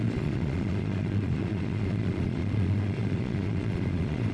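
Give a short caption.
Steady cabin noise of a Boeing 737-800 airliner on its approach.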